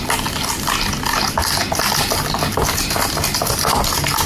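Glue and baking soda mixture being stirred by hand in a large plastic bowl: a string of small irregular wet clicks.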